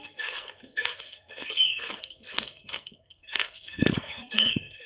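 Bhetki (barramundi) being scaled against a curved boti blade: quick rasping scrape strokes, about three a second, with the scales crackling off. A louder thump about four seconds in.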